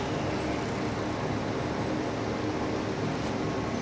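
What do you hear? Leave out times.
KiHa 11 diesel railcar idling at a standstill, its engine giving a steady low hum.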